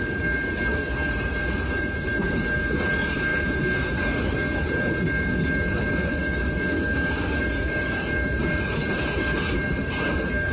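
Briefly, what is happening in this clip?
Boxcars of a long freight train rolling past: a steady, loud rumble of steel wheels on the rails with scattered clicks and knocks. A steady high-pitched tone sounds over it throughout.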